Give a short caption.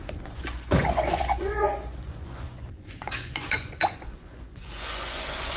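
A wooden spoon stirs and knocks against a glass measuring cup, with scattered clinks.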